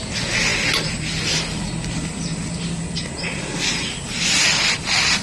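Irregular scuffling and rustling from a cat swiping and pouncing at a feather wand toy, with a sharp click about half a second in and a busier patch of rustling near the end.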